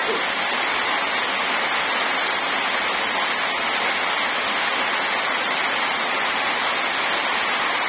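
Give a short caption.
Heavy rain pouring steadily onto waterlogged ground and puddles, a dense, even hiss that does not let up.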